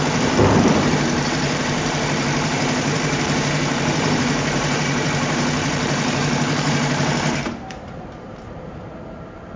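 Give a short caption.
Industrial walking-foot sewing machine stitching heavy tarp fabric.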